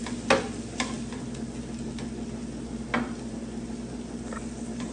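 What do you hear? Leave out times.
Food sizzling steadily on a Blackstone 22-inch E-Series electric griddle, with scattered sharp clicks and scrapes of a metal spatula flipping and turning the pieces on the cooking surface.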